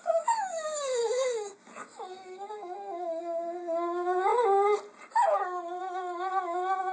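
A dog whining in long, drawn-out howling calls while begging for food: three long calls, the first sliding down in pitch, the next two held fairly level with a slight waver, and another starting at the very end.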